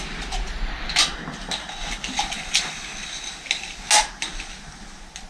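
Handling noises in a small room: scattered small clicks and knocks, with a low thump at the start and a sharper knock about four seconds in.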